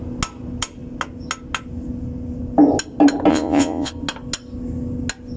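Sharp metallic taps of a small hammer striking metal parts on a Hino 500 truck's transmission: single strikes about every half second, then a quicker run of louder strikes around two and a half to four and a half seconds in. A faint steady hum runs underneath.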